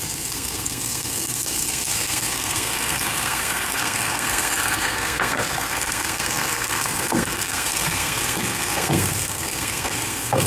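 Beaten eggs sizzling as they fry in a nonstick pan with browned sausage and onions: a steady hiss. A few short knocks in the second half come from the spatula against the pan.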